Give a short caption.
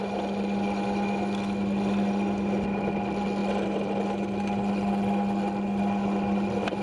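Benchtop drill press running at a steady pitch while its bit drills and countersinks holes in a wooden board.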